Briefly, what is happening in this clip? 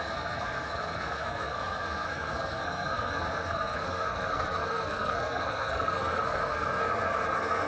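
HO scale model freight train led by two model diesel locomotives running past on the track, with a steady mechanical running sound.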